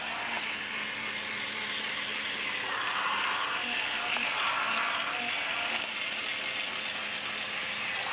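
Battery-powered walking plush kitten toy: its small electric motor and plastic gearbox running steadily with a ratcheting, grinding mechanical noise as it walks.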